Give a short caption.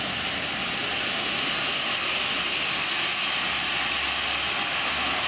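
A miniature railway train running on the track out of sight, coming closer and getting steadily louder.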